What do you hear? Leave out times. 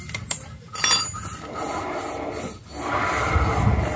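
Metal hand tools clinking and tapping as a combination spanner works on the rear axle and brake fittings of a Honda Vario scooter. The sound comes as many sharp, irregular clicks with some handling noise, broken by a few short silences.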